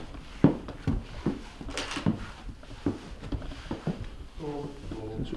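Hard-soled shoes stepping on wooden floorboards, a string of uneven knocks as someone walks slowly along a line, with quiet voices in the room and a voice rising near the end.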